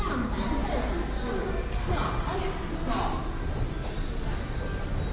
Zhunan Station, 苗栗縣竹南鎮 - Walk into the station
Walk into the station, Escalator